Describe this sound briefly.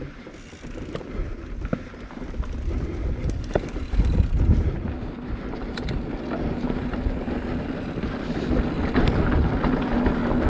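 Mountain bike rolling fast down a dry dirt trail: tyres rumbling on the dirt with wind on the microphone, and irregular clicks and rattles from the bike over bumps.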